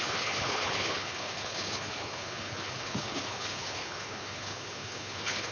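Sauerkraut and mushroom pierogi filling sizzling steadily as it fries in a pan, with a few light clicks of a wooden spoon against the pan.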